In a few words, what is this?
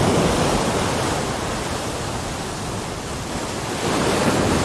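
ocean waves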